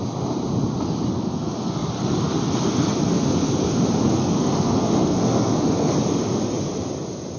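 Sea surf rushing as a wave breaks on the shore, swelling to its loudest in the middle and easing off near the end.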